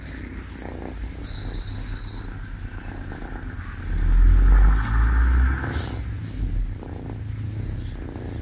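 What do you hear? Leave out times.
Two-month-old kitten purring steadily while being stroked.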